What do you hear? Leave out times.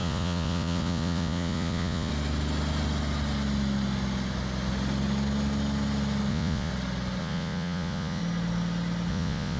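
Cummins diesel engine of a Terex TR35 rigid rock truck running as the truck moves off.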